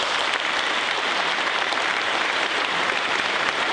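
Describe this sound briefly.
Audience applauding: dense, steady clapping from a full hall.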